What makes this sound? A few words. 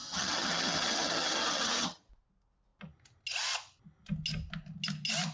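power drill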